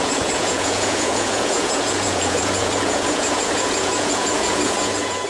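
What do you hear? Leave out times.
Water of a rocky woodland stream running over stones.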